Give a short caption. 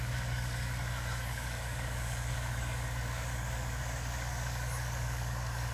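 Small crawler bulldozer's diesel engine running steadily, a deep, even engine note with little change.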